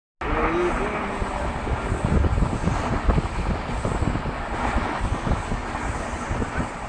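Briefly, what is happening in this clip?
Steady rumble and wind noise of a moving vehicle travelling at speed, heard from on board, with uneven low knocks from the running gear.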